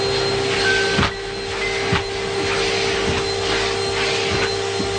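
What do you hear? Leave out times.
Numatic Henry cylinder vacuum running with a steady motor hum.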